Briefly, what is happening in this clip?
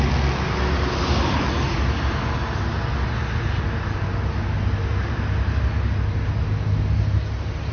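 Road traffic passing with a steady low rumble.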